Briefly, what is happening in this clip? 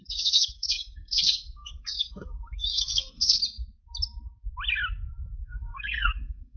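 High-pitched chirping calls in quick runs, with several sharp whistles sliding downward, over an intermittent low rumble.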